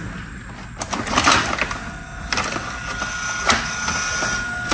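VCR cassette-loading mechanism drawing a VHS tape in and lowering it into place: a run of mechanical clicks and clunks over a motor whir, with a steady thin whine setting in about two seconds in and the sharpest click about two-thirds of the way through.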